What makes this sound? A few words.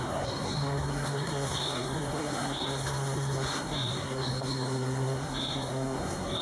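bird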